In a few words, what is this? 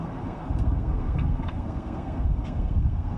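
parakeet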